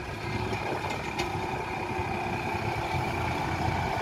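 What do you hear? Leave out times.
Diesel engines of a backhoe loader and farm tractors running at a distance, a steady low hum.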